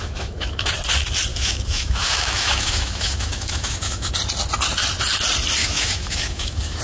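Footsteps walking through dry fallen leaves: a quick, irregular run of rustling steps that gets louder about half a second in.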